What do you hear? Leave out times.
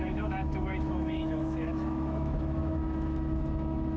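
Excavator's diesel engine and hydraulics running steadily under load as the bucket digs mud, with a slight change in pitch now and then.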